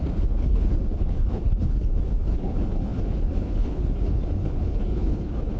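Inside a moving bus: the steady low rumble of the engine and the road.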